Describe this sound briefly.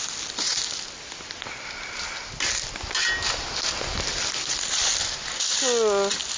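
Footsteps crunching through dry leaf litter and twigs on a forest floor, an irregular run of crackles and snaps, with camera-handling rubs.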